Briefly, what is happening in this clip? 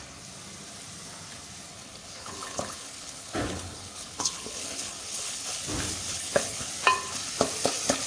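Sliced onions with garlic and ginger paste sizzling in oil in a metal pot while a wooden spoon stirs them.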